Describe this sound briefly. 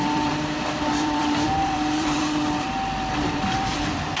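Side-loading garbage truck's automated hydraulic arm lifting a wheelie bin, tipping it into the hopper and setting it back down. A steady hydraulic whine holds over the running truck engine.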